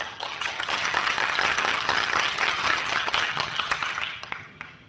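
Audience applauding, starting suddenly and fading away after about four and a half seconds.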